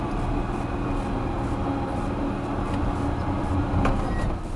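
Chevy S10 pickup's engine running steadily under load as the truck pushes its snow plow into a snow berm, heard from inside the cab. A single sharp knock comes about four seconds in.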